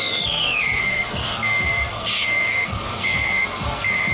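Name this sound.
reversing alarm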